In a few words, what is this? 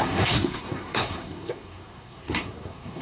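jack stand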